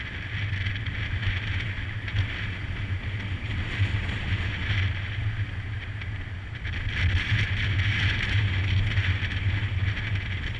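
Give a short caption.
Royal Enfield Himalayan motorcycle's single-cylinder engine running at low road speed on gravel.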